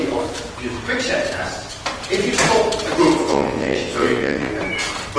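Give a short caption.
A man speaking, giving a lecture.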